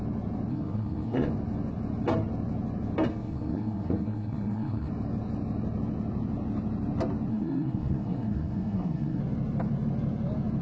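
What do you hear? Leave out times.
Heavy military recovery truck's engine idling steadily.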